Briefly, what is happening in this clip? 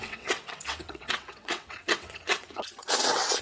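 A person slurping spicy instant noodles and broth: about half a dozen loud slurps.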